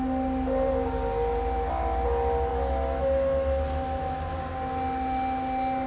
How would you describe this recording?
At the temporary sound park exhibition with installation works of students as part of the Fortress Hill project. Here the sound of a work realized by Ana Maria Huluban and the silent chamber group, coming out of one the concrete tubes that are settled all over the hill park area. Soundmap Fortress Hill//: Cetatuia - topographic field recordings, sound art installations and social ambiences